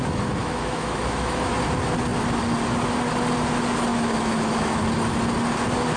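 Class 175 diesel multiple unit's underfloor Cummins diesel engines running as it pulls out of the station, a steady drone with a steady hum setting in about two seconds in.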